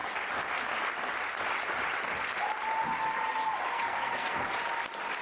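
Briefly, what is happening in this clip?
Audience applauding steadily.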